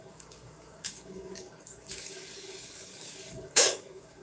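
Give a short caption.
Kitchen clatter.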